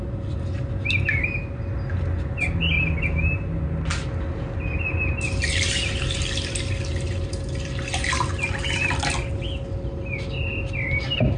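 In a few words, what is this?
bird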